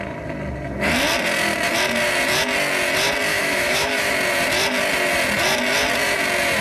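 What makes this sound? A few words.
car exhaust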